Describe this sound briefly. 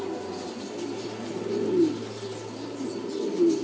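Laudino Sevillano pigeons cooing.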